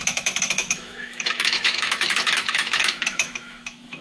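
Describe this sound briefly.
Lathe carriage and tool post being wound in toward the chuck.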